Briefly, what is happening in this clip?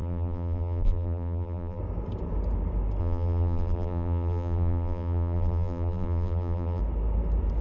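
Steady road and engine rumble inside the cabin of a moving car.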